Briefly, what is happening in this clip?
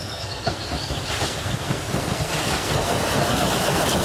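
Steam locomotive hauling a train of coaches along the track, growing louder as it approaches.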